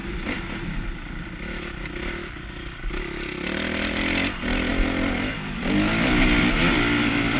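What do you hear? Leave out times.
Motocross bike engine revving hard and dropping back as the bike is ridden on a dirt track, its pitch climbing steeply several times as it accelerates, over a steady rush of wind on the on-board camera.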